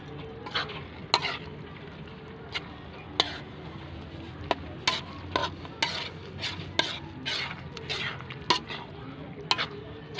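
A metal spoon scraping and knocking against a large aluminium wok as it stirs a thick, wet mix of taro leaves, dried anchovies and coconut milk, in irregular strokes about once or twice a second.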